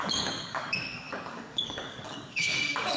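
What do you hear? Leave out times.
Table tennis rally.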